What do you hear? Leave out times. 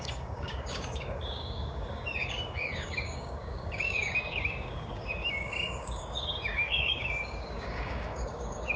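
Birds singing, a steady run of short chirping phrases, over a low, steady rumble of outdoor background noise.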